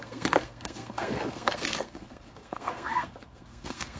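Zipper being pulled closed on a nylon backpack, with the fabric and webbing rustling and a few short scrapes and knocks as the pack is handled.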